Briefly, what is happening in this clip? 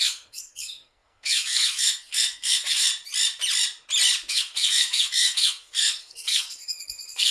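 Rainbow lorikeet calling.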